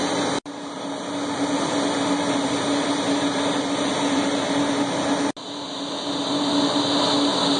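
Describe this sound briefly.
Bombardier CRJ regional jet's twin rear-mounted turbofan engines running steadily while taxiing: a constant whine over a broad rush. The level briefly drops and recovers several times.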